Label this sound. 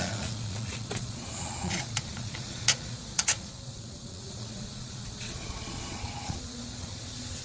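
driveshaft flange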